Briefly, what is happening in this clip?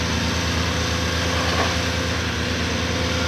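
Cat 340D hydraulic excavator's diesel engine running steadily under load as the machine swings and lifts its loaded bucket, with a dump truck's diesel idling alongside. A few brief knocks stand out.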